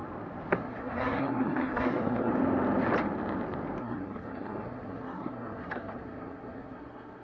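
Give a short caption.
Steady road and engine noise inside a moving car, picked up by a dashcam, growing gradually quieter as the car slows in traffic.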